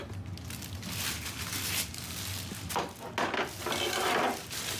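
Clear plastic wrapping crinkling and rustling as it is pulled off black shelf panels, with a few sharp knocks as the panels are handled.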